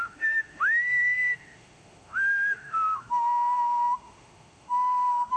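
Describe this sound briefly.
A person whistling a slow tune: clear held notes, several of them reached with a quick upward slide, in short phrases with brief pauses between them.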